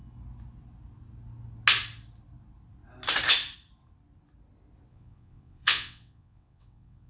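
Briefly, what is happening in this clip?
A Glock 23 pistol being racked and dry-fired after a reduced-power ZEV 2 lb striker spring has been fitted. There are about eight sharp metallic clicks and clacks: some come in quick pairs, from the slide going back and snapping forward, and a few come singly, from the striker releasing.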